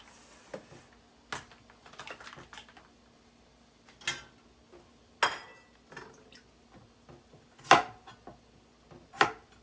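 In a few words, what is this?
knife chopping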